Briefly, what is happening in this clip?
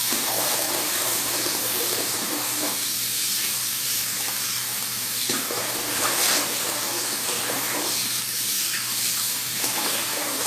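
Bathroom sink tap running steadily while handfuls of water are splashed onto the face several times, rinsing off after a shave.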